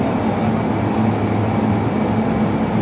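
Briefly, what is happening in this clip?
Steady mechanical hum of a running machine or engine: a constant low drone with a faint high whine, unchanging throughout.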